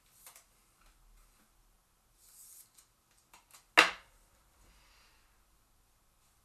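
Light handling clicks and a brief rustle of trading cards and plastic, then one loud, sharp plastic clack about three and a half seconds in as the card is put into a rigid clear card holder.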